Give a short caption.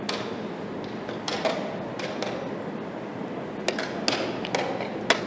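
Quick, uneven clacks of wooden chess pieces being set down and captured on a wooden board, mixed with slaps on the chess clock's buttons.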